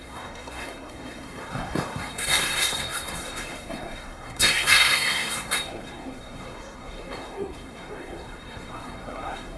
Jingmei St., Wenshan Dist. 台北市 - Traditional markets